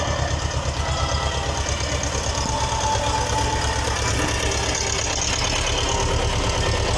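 A motor running steadily with a low, rapid, even throb that grows slightly louder.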